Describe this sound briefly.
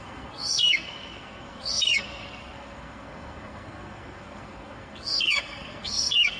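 Bald eagle calling.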